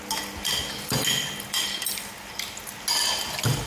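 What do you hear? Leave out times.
Metal spoons clinking and scraping against ceramic soup bowls and rice plates during a meal, in irregular sharp clinks with a few duller knocks. A faint steady hum runs underneath.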